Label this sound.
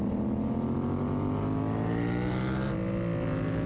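motorcycle engine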